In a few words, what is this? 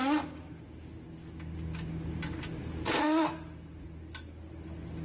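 impact wrench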